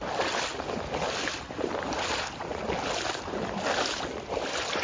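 Someone wading through shallow marsh water, with a swishing splash at each stride, about one every three-quarters of a second.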